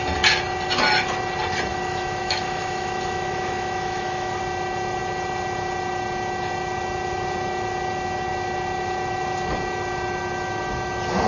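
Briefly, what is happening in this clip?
Steady hum of an idling 110-ton press brake with no bend being made.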